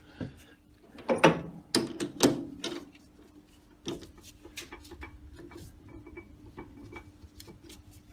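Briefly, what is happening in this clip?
A handful of clicks and knocks.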